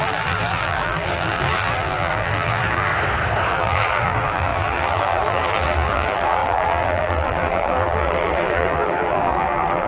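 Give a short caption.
Saab JAS 39C Gripen's single Volvo RM12 turbofan at full power during the takeoff roll and climb-out.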